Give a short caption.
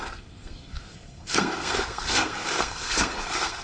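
Shallow water splashing and sloshing in irregular bursts as a man wades and handles a fish trap.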